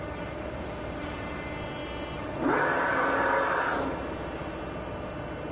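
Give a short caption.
CNC hydraulic press brake running with a steady hum.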